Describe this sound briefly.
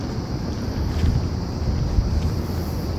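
Wind buffeting the microphone over a low outdoor rumble.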